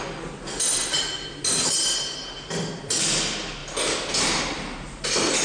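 Metal clanks and knocks, about nine at irregular spacing, each ringing briefly: steel tools or clamps striking metal in a machine shop.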